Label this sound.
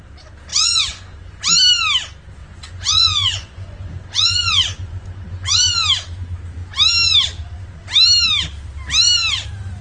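kitten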